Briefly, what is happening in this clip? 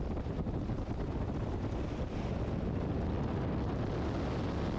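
Radial engine and propeller of a biplane in flight: a loud, steady drone that shifts slightly in pitch, with rushing wind.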